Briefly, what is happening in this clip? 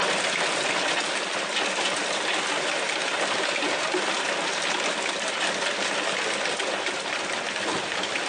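Heavy hail falling on parked cars and the street.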